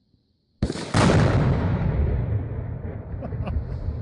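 An explosive charge packed with flour detonating: a sharp crack about a second in, then a much louder blast a fraction of a second later that rumbles and echoes away slowly.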